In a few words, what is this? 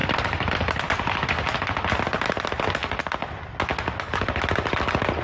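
gunfire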